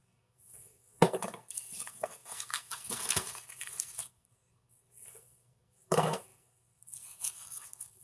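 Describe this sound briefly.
Hands rummaging through broken microwaved cornstarch chunks in a foil pan.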